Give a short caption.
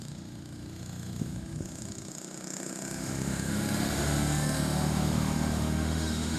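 Small 125cc engine of a mini Jeep-style kids' vehicle running as it is driven around.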